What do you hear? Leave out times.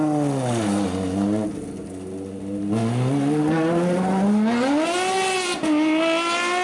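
Racing sports-prototype engine idling steadily.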